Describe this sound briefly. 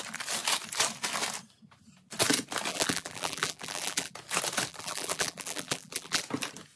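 Plastic snack and baking-chip bags crinkling and rustling in bursts as they are handled and stood one by one in a plastic storage bin, with short pauses between.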